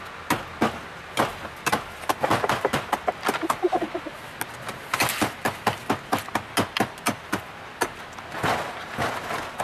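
Irregular sharp knocks and taps, often two or three a second, from a climber's hands and bare feet against a palmyra palm's trunk and dry leaf stalks.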